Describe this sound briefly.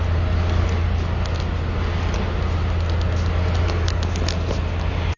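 Steady low hum of an idling diesel truck engine with general yard noise and a few light clicks.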